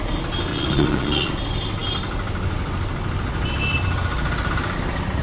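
Batter-coated chicken liver pieces deep-frying in a large kadai of hot oil, the oil sizzling and bubbling steadily over a low, continuous rumble.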